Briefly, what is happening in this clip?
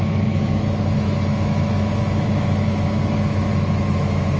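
Hitachi Zaxis 210 excavator's diesel engine running at a steady speed, a constant low drone.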